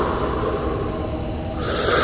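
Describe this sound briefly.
A man's slow, deep breathing: a softer breath in.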